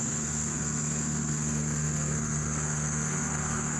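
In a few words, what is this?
crickets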